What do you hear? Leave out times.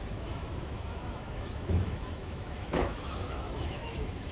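Electric RC stadium trucks racing, with faint rising motor whines and a few knocks from the trucks on the track.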